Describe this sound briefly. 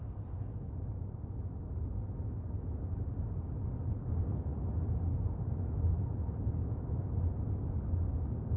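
A car driving.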